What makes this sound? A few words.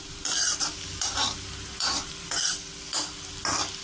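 spoon stirring pan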